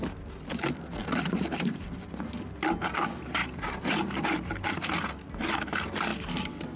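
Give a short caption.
A drain-cleaning cable working through a kitchen drain line clogged solid with disposal waste.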